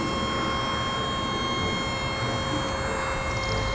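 Truck-mounted aerial work platform running its hydraulics as the boom moves: a steady high whine over the truck's engine noise.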